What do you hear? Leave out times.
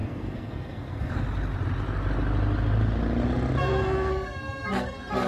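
Scania truck diesel engines rumbling as the trucks pull away.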